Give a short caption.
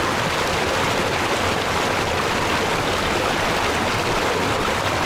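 Steady rush of a flowing stream, with no break or change.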